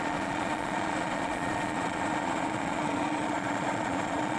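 Steady hiss of a small fan running, with a low, even hum beneath it and no strokes or changes.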